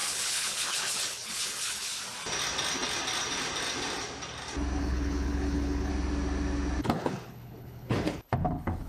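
Compressed air blasting from a shop air hose, a loud steady hiss with a whistle in it, blowing PVC dust away. About four and a half seconds in it gives way to a steady low hum for a couple of seconds, then a few knocks as a length of PVC pipe is set into the truck bed.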